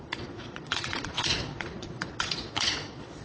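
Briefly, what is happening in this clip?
Cold Steel Kyoto II knife handled in its hard plastic Secure-Ex sheath.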